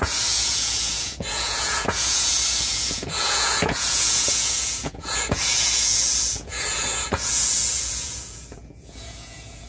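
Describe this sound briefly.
Air pump blowing through a hose into a vinyl inflatable ATV as it fills.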